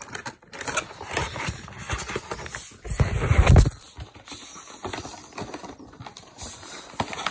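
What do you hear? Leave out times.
Hands working a model train out of its box and packaging: scattered rustling, clicks and taps.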